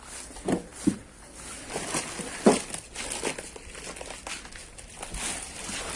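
Irregular crinkling and rustling with scattered clicks and a few louder knocks, like something being handled close to the microphone.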